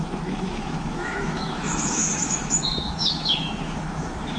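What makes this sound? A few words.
bird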